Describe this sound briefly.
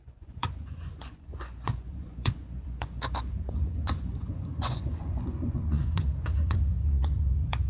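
Dish-soap slime being squished with fingers in a plastic bowl.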